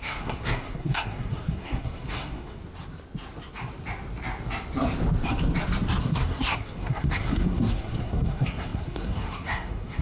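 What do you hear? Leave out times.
A Chihuahua puppy and a Maltese play-fighting, with dog panting and small dog noises over scuffling and clicks.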